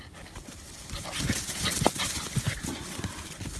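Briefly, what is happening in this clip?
German Shepherd puppies playing close by: panting and scuffling, with scattered light taps and clicks of paws and claws on concrete.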